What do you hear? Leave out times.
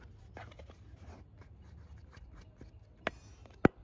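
Hard plastic toy canteen handled over a corrugated metal sheet: scattered sharp clicks and taps.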